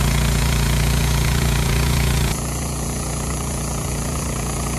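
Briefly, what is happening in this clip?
Wood-Mizer LT15 bandsaw mill running steadily, its band blade cutting through a log.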